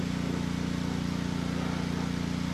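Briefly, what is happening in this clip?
Pressure washer's small engine running steadily, with a continuous drone, while the wand sprays water.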